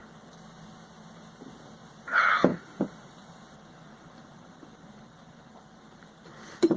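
Handling sounds in a quiet room after a sip of beer: about two and a half seconds in, a short breathy noise and then a light click as the glass is set down; about six and a half seconds in, a knock as the beer can is handled.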